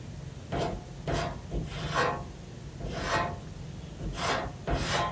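Pastel pencil scratching on PastelMat paper in about eight short, quick strokes, roughly one a second and irregularly spaced, as fine hairs are sketched in.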